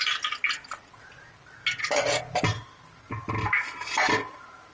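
Metal kitchen utensils clinking and scraping against a mesh strainer and pan in a few short bouts as ground ragi paste is poured and worked through, with a sharp knock at the very end.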